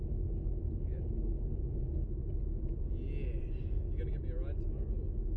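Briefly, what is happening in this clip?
Steady, loud low rumble of road noise inside a moving car, with faint, muffled voices that can't be made out.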